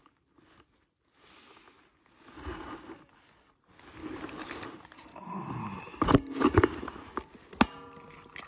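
Rustling and knocks as a caught bass is handled aboard a plastic fishing kayak. A few sharp knocks in the second half are the loudest part.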